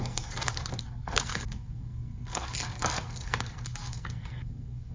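Pages of a hardcover picture book being turned and the book handled: an irregular string of short paper rustles and crinkles, over a steady low hum.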